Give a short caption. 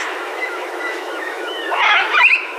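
Blue-and-yellow macaw squawking.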